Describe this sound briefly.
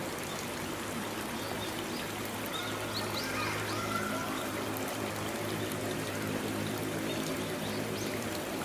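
Steady outdoor background noise with faint, distant voices and a few short bird chirps.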